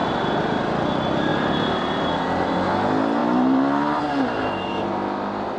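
Motorcycle riding through city traffic: a steady rush of engine, wind and traffic noise. About two and a half seconds in, an engine revs up in pitch and eases off again, while the bike gathers speed.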